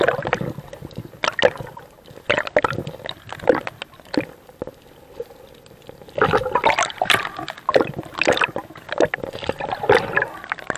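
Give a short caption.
Water gurgling and sloshing around an underwater camera as a spearfisher swims and dives over a reef, in uneven surges with many scattered sharp clicks.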